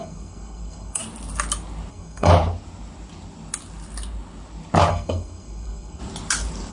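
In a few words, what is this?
spoon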